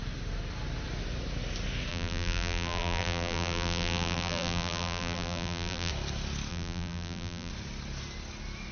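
Steady low hum of a motor vehicle engine running, with a noisy hiss above it, a little louder in the middle and easing off near the end.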